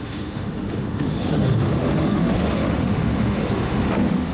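Inside an EP2D electric train carriage: steady mechanical rumble with occasional clicks as the train comes to a standstill, the braking squeal having died away.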